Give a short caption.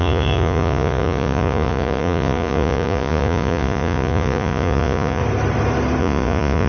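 Loaded goods truck's diesel engine running steadily with road and tyre noise, heard from inside the cab while cruising on a highway.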